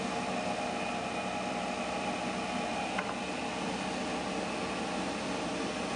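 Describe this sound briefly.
Kellenberger 600U universal cylindrical grinder running, its motors and table drive giving a steady hum and whine under an even hiss.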